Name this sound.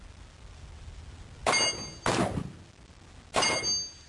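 handgun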